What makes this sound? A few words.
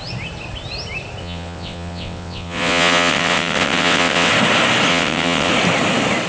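bird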